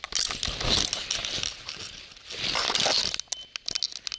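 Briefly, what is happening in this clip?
Dense, irregular crackling and scraping of leaves, twigs and brush brushing against a collar-mounted action camera as a dog pushes through bushes.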